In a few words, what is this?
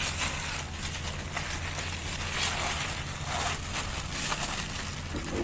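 plastic bag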